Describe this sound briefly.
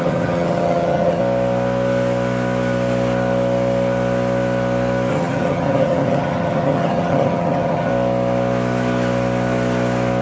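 Stihl BR 800 Magnum backpack blower's two-stroke engine running at a steady, unchanging speed while blowing wet snow.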